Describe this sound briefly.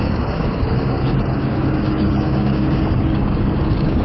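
Street traffic noise: a van drives past close by.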